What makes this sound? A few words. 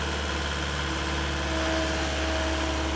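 track loader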